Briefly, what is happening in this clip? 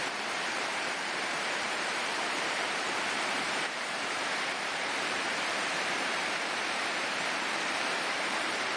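Whitewater rapids of the Wenatchee River rushing, a steady, loud, unbroken noise of churning water.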